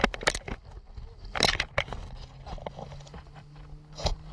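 Irregular crunching footsteps in beach sand, mixed with knocks and rubbing from the handheld camera as it swings.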